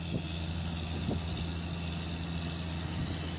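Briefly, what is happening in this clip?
John Deere 9520 tractor's six-cylinder diesel engine running steadily, with a low hum.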